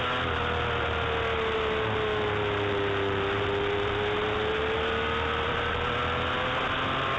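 Honda CBR250RR's 250 cc inline-four engine running hard at high revs, heard from onboard over a heavy rush of wind noise. Its pitch sags a little midway and climbs again.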